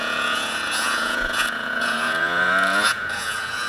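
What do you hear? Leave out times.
Pit bike engine ridden hard on a dirt track, its note rising and falling again and again as the throttle is opened and shut.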